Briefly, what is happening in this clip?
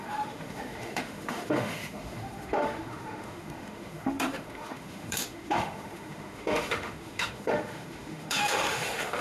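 A metal spatula knocks and scrapes against an aluminium kadai while a curry is stirred, over a low simmering sizzle.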